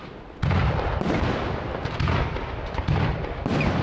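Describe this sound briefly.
Professional display fireworks.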